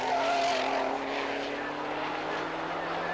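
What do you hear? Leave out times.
Race car engine running hard up a hill-climb course, its revs falling and rising through gear changes as it passes.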